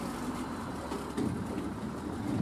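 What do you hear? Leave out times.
Diesel engine of a heavy multi-axle bulk cement tanker truck running as the truck crawls over a rough dirt track, a steady low drone with small swells.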